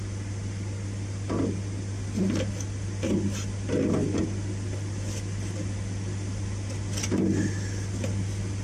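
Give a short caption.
Steady low hum of running network equipment and cooling fans in a server cabinet, with a few short, muffled handling sounds as a switch module is lined up for its chassis slot.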